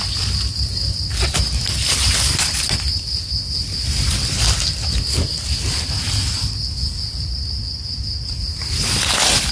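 A steady high insect drone, cricket-like, with faint rustles and small clicks of hands moving through dry leaves and grass. A louder rustle comes near the end.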